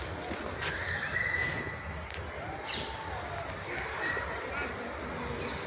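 A steady high-pitched insect trill, evenly pulsing, with a few faint clicks.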